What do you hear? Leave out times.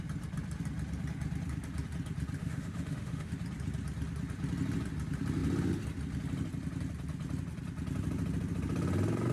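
V-twin cruiser motorcycle engine running at a fast, steady idle just after a cold start.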